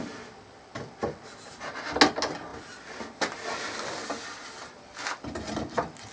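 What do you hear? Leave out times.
Wooden storm-window frame pieces being handled and fitted together: scattered knocks and clacks of boards, with stretches of wood rubbing and sliding as the tenons are pushed into their mortises.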